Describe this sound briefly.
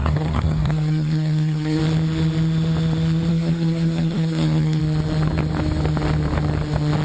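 MikroKopter multirotor drone's electric motors and propellers humming loudly and steadily in flight.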